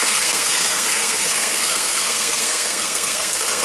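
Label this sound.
frying fish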